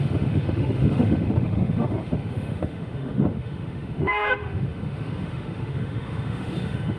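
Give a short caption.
Steady engine and road rumble of a vehicle driving through light traffic.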